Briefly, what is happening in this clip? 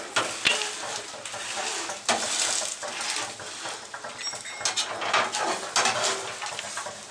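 Egg frying in a pan on a gas stove, with a light sizzle while metal utensils scrape and knock against the pan.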